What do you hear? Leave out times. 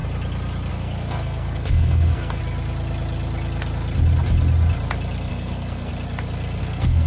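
Kioti CK2610 compact tractor's diesel engine running steadily.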